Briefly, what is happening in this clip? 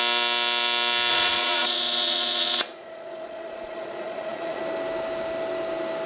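AC pulse TIG welding arc on aluminium from a YesWelder TIG 200P, set to 120 Hz AC.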